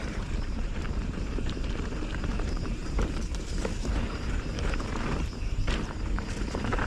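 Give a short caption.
Canyon Spectral 29 mountain bike riding fast down a dry, leaf-strewn dirt singletrack. Tyres roll over the dirt while the chain and frame rattle irregularly over bumps, and wind rumbles on the chest-mounted camera.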